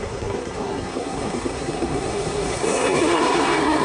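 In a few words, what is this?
train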